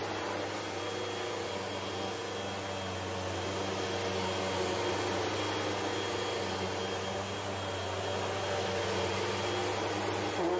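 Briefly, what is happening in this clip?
Bagless upright vacuum cleaner running steadily over a rug.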